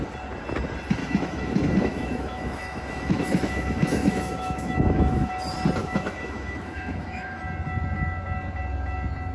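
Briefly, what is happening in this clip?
Metra commuter train passing through a grade crossing.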